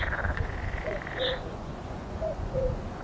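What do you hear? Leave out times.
Frogs calling.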